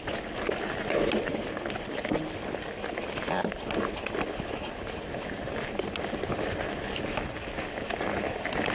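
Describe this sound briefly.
Specialized Stumpjumper mountain bike riding down a dirt singletrack: steady tyre and rolling noise from the trail, broken by frequent sharp knocks and rattles as the bike goes over bumps.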